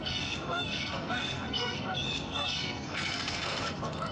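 Geese honking, a quick series of short calls through the first three seconds. About three seconds in comes a short high hiss.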